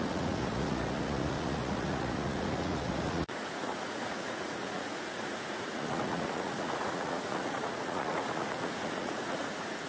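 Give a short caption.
Black Butte Dam's flood-control spillway release: muddy water rushing out of the outlet and churning violently in the basin, a steady heavy rush.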